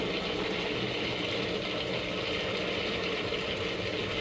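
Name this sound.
blender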